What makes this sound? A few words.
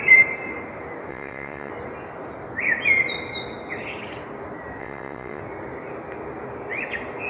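bird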